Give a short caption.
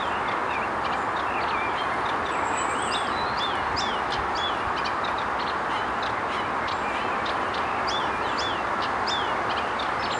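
Small birds chirping and twittering in many short, quick notes, over a steady rushing background noise.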